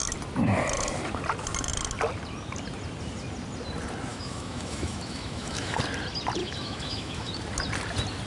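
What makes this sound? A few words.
fishing reel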